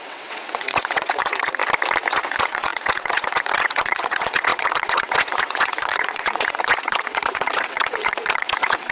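A small group of people applauding by hand, the clapping starting about half a second in and going on densely.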